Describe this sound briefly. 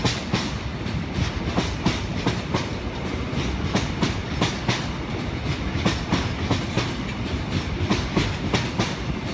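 Freight train of grey tank wagons rolling past, its wheels clicking over the rail joints in a steady clickety-clack, the clicks coming in quick little clusters over and over.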